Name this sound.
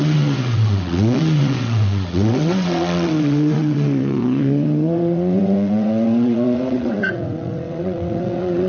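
race car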